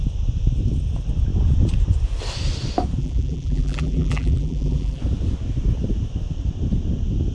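Steady low wind rumble on the microphone, with a brief rustle and a few small plastic clicks as a plastic lure box is handled and a lure is tied on.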